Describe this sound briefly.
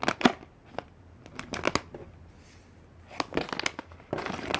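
Plastic minifigure blind bag crinkling as it is squeezed and turned over in the hands.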